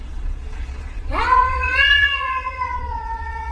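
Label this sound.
cat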